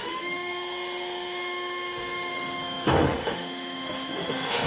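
Apartment doorbell ringing: a steady electric tone with many overtones that starts suddenly and holds for about three seconds. A heavy thud on the door comes about three seconds in, while the tone fades out.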